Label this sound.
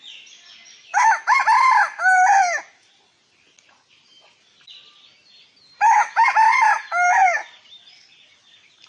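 rooster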